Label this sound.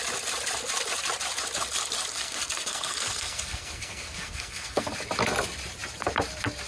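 water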